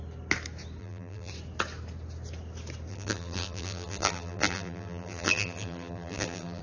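A pickleball doubles rally: paddles hitting the hard plastic ball, along with its bounces on the court. The result is a string of sharp pops roughly a second apart, coming quicker from the middle on, over a steady low hum.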